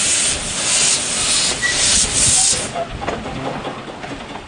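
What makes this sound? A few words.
steam locomotive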